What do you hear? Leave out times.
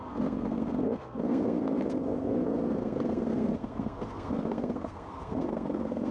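Enduro motorcycle engine revving hard and easing off over and over as the rider accelerates, shifts and slows along a dirt course. Occasional sharp knocks are heard, and the engine is heard from on the bike itself.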